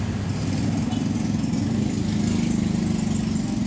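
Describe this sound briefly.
A small engine running steadily, a continuous low drone that goes on without a break.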